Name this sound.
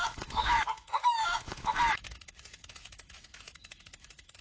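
animal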